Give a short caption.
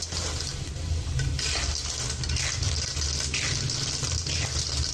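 Sea snail shells clattering and scraping in a wok as they are stirred with a spatula: a continuous jumble of quick hard clicks, over a steady low hum.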